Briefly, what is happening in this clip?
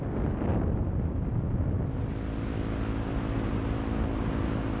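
Honda Grom's 125 cc single-cylinder engine with a Pro Circuit aftermarket exhaust running at a steady cruise, buried under heavy wind rumble on the helmet microphone.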